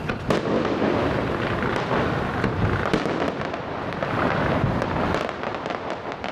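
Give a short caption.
Aerial fireworks bursting: a string of sharp booms and crackles at uneven intervals over a continuous rumble of echoing reports.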